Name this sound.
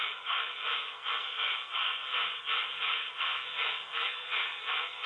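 model train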